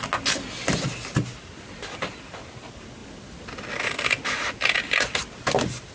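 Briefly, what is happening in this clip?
Craft scissors snipping through cardstock.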